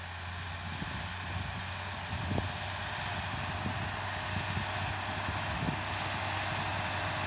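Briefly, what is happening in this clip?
Massey Ferguson 6180 tractor's diesel engine working under load as it pulls a plough through the field, growing steadily louder as it comes closer.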